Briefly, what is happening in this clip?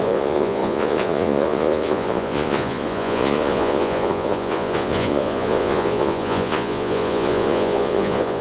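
Rake of 15-inch-gauge passenger carriages rolling slowly past, shunted by a small diesel locomotive: a steady rolling rumble of wheels on rail with occasional clicks.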